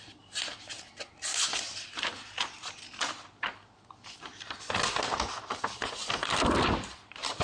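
Paper sheets being handled and turned over: a series of irregular clicks and light knocks, then a louder rustle of paper that peaks about six to seven seconds in.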